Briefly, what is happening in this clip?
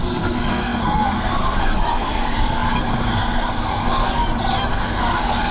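A huge roosting flock of common cranes calling all at once: a dense, continuous chorus of overlapping trumpeting calls.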